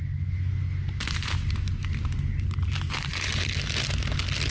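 Plastic food packet crinkling and crackling in the hands as it is handled and opened, starting about a second in and densest about three seconds in. A steady low rumble sits underneath.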